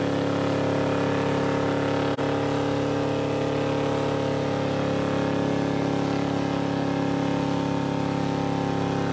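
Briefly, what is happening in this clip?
A car engine held at high revs through a long tyre-smoking burnout.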